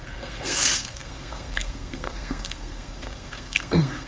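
Soft close-up chewing and mouth clicks of a person eating, with a breath a little under a second in and a brief low hum just before the end.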